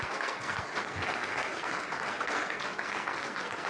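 A room full of people clapping: a sustained round of applause.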